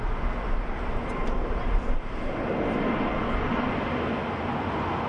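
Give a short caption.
Jet engines of an Airbus A320-family airliner climbing after takeoff.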